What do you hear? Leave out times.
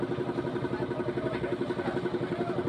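Small engine of a portable drum concrete mixer running steadily, with a fast, even chugging pulse.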